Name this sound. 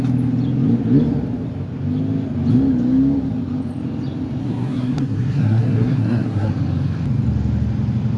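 vehicle engine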